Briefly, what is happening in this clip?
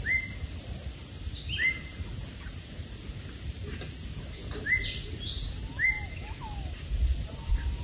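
Tropical forest ambience: a steady high drone of insects.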